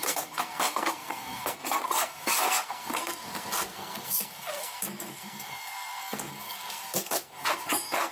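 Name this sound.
welder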